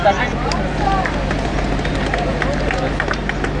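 Outdoor football-pitch ambience: faint, distant voices of players, a steady low hum, and scattered light taps and clicks through the second half.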